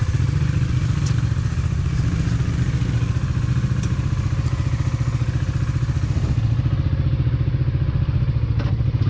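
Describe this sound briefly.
Bajaj Dominar's single-cylinder engine idling steadily, warming up shortly after a cold start.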